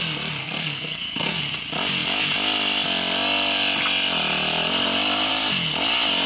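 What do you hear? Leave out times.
Yamaha YZ250F dirt bike's single-cylinder four-stroke engine.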